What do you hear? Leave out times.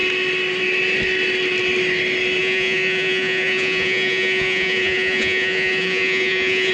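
Armor All 12-volt wet/dry car vacuum running steadily at one pitch as its nozzle is drawn over the car's floor carpet.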